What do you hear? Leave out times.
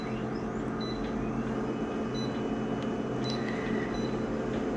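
Konica Minolta bizhub C227 colour copier idling with a faint steady hum, while its touchscreen is pressed.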